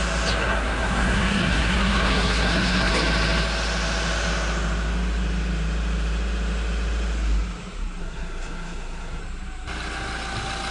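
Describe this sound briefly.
Toyota Innova Crysta diesel engine idling steadily.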